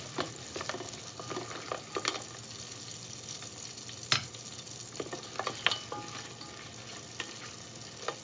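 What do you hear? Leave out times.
Beef chunks and garlic sizzling in oil in a large metal pot, with a utensil scraping and knocking against the pot as they are stirred.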